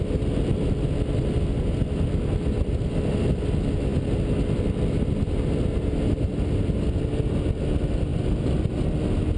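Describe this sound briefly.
Honda Elite 80 scooter's small single-cylinder four-stroke engine running at a steady cruising speed, its note holding level throughout, over a constant rush of wind and road noise.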